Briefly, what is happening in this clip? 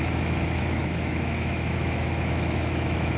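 Bruce SGV-400 vibratory pile hammer running steadily as it vibrates a steel sheet pile into the ground: a loud, constant mechanical drone with a strong low hum.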